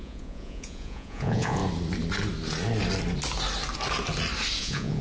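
A husky and a white shepherd-type dog play-fighting mouth to mouth: low play growls and sharp snaps of jaws, starting about a second in.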